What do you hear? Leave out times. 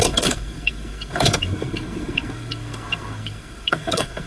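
Clicks and knocks of a car key being handled and turned in the ignition switch of a Mahindra Scorpio.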